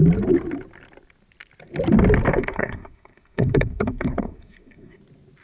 Filotas, Greece - Frozen water
-A soundscape
-A photo of the place
-Write the exact location and some infos about you
And we will post it ASAP
Περιφέρεια Δυτικής Μακεδονίας, Αποκεντρωμένη Διοίκηση Ηπείρου - Δυτικής Μακεδονίας, Ελλάς, 22 January